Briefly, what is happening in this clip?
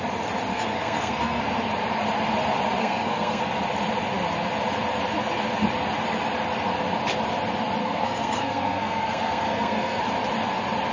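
Passenger train running, heard from inside a coach.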